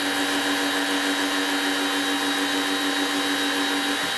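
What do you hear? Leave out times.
Vertical milling machine running.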